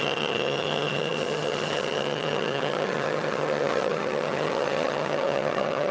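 Seoul Metro 2000-series electric train with IGBT VVVF drive accelerating out of the platform: steady rumble of wheels on rail, with a motor whine slowly rising in pitch as it gathers speed. A high-pitched squeal runs alongside and fades out about three seconds in.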